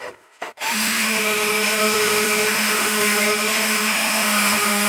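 Random orbital sander running steadily on a hardwood pedalboard frame, coming in abruptly about a second in after a quiet start.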